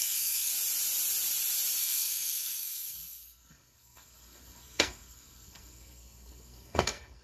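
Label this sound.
pressure cooker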